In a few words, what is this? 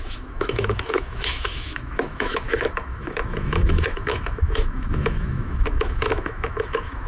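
chainsaw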